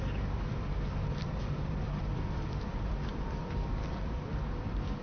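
Steady low rumble of outdoor street noise, with a few faint short ticks scattered through it.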